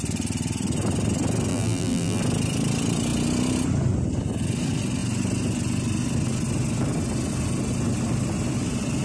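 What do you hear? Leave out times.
Motorcycle engine of a tricycle running steadily under way.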